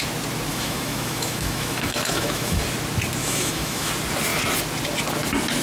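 Light handling clicks and taps of an aluminium LED board and soldering tools on a bench mat, with a brief cluster of clicks about one and a half seconds in.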